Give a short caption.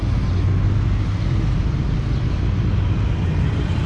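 Several motorcycles riding past one after another, their engines running loud and steady and rising in pitch as they accelerate away.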